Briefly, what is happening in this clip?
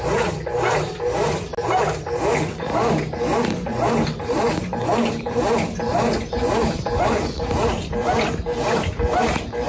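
Brastemp Ative 9 kg (BWL09B) top-loading washing machine agitating three soaked blankets in water.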